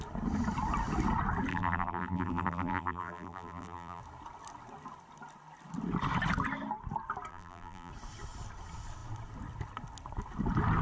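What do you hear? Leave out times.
Scuba diver breathing through a regulator underwater.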